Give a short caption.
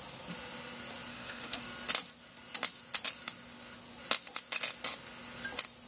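Campbell Hausfeld wire-feed welder welding the corner of a steel angle-iron frame.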